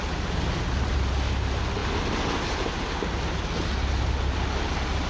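Wind rushing over the microphone and sea water washing around a boat, a steady noise with a low rumble under it.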